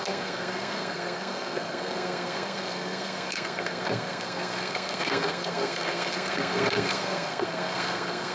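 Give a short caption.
Plastic parts of a chest-harness phone mount being handled and fitted together: a handful of sharp clicks and knocks.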